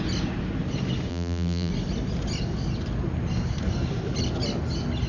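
Outdoor ambience of small birds chirping in short, scattered calls over a steady low rumble of wind on the microphone.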